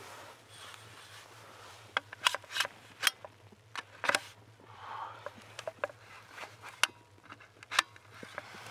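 Snow shovel digging into deep fresh snow: soft crunching scoops with a run of sharp scraping clicks from the blade, several in quick succession between about two and eight seconds in.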